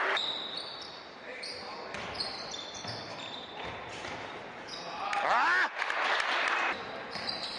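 Live basketball game sound: a ball bouncing on the hardwood court, sneakers squeaking in short high-pitched chirps, with a burst of sharper squeaks about five seconds in, under players' voices.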